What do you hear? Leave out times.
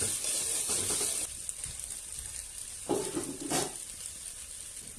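Maggi noodles and fried onions sizzling in hot oil in a metal pan, stirred and scraped with a spoon.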